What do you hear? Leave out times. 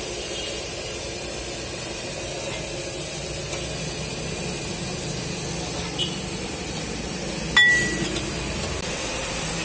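Soup boiling in a large steel wok over a stove, a steady rush under a few sharp metal clinks of the ladle and utensils; the loudest clink.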